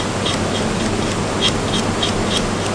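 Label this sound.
paintbrush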